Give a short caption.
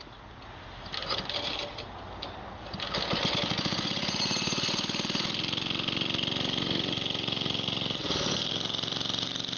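Small single-cylinder 3 hp Briggs & Stratton engine on a mini bike.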